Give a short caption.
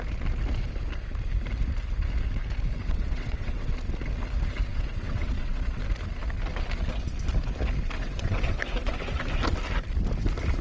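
Mountain bike rattling and jolting down a rocky gravel trail, tyres crunching over loose stones, with wind buffeting the camera microphone.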